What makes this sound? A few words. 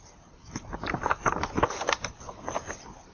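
clicks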